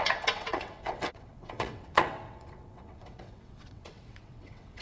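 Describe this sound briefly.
Headlight sockets and wiring being handled and pushed into place in a riding mower's sheet-metal hood: a run of small clicks and knocks.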